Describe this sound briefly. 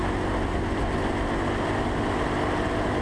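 Go-kart engine running hard on track, its pitch climbing slowly as it pulls and dropping back several times as it slows for corners, over steady wind and road rumble on the low-mounted onboard camera.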